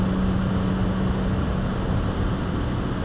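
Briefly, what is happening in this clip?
BMW E36 323i's 2.5-litre straight-six with a stainless steel exhaust, heard from inside the cabin, pulling at steady high revs under load on track, with road and wind noise underneath.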